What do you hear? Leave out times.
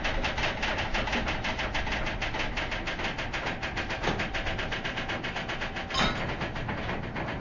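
Hydraulic pump running steadily with a fast, even pulsing while hydraulic cylinders lower the deck of a Wisdom Himalaya carnival ride.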